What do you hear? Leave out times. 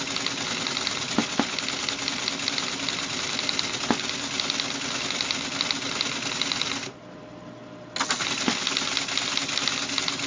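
Teletype Model 33 ASR printing line after line of a program's output: a steady rapid clatter of the typing mechanism over its motor hum.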